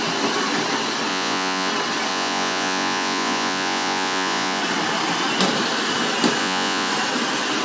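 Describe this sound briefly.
Three iRobot Roomba robot vacuums running together on carpet: a steady whir of their motors and brushes that starts abruptly as the last one is switched on.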